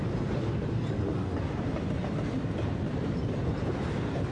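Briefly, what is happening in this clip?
Canadian National double-stack intermodal freight train's container well cars rolling past close by: a steady, loud rumble with wheels clattering on the rails.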